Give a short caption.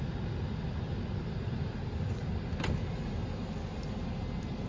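Steady low rumble of blizzard wind.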